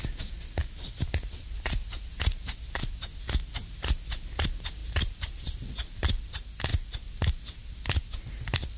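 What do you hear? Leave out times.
Foot reflexology massage picked up close on binaural microphones.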